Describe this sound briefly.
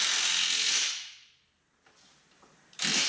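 A run of sharp knocks and clicks as parts are handled at the wheel hub.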